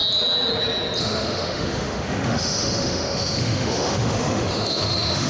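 Basketball game sounds: the ball bouncing on the court, sneakers squeaking in short high chirps, and indistinct players' voices.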